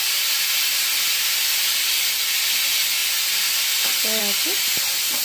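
A steady, even hiss, loudest in the high range, with a few short spoken sounds about four seconds in and near the end.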